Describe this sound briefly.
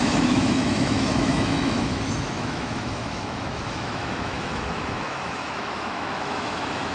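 Ringling Bros. circus train of loaded flatcars rolling past close by: steel wheels clattering steadily over the rail joints.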